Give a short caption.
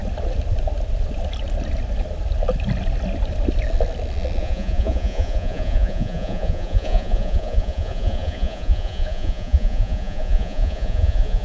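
Underwater ambience from a camera in the sea: a steady low rumble of water moving around the camera, with a few faint scattered clicks.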